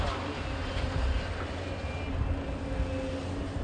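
Doosan hydraulic excavator running steadily, with a low engine rumble and a faint steady whine, as its bucket empties a load of soil and swings up.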